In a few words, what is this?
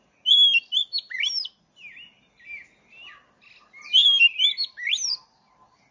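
magpie-robin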